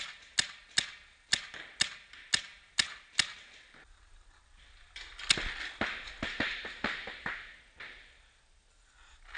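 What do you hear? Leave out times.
Paintball markers firing in strings of shots.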